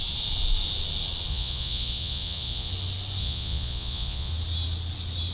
River Rd. near Linn Grove, IN, USA - Cicadas on the Wabash River, River Rd. near Linn Grove, IN, 46740, USA
Cicadas on the Wabash River, River Rd. near Linn Grove, IN. Recorded at an Arts in the Parks Soundscape workshop at Ouabache State Park, Bluffton, IN. Sponsored by the Indiana Arts Commission and the Indiana Department of Natural Resources.